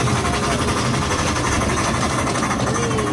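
Ride-on miniature railway train running along its track, heard from a carriage, with a steady, fast, even rattle.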